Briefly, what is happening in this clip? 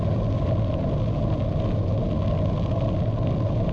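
Steady rumble of wind and tyre noise on the microphone of a camera carried on a moving bicycle.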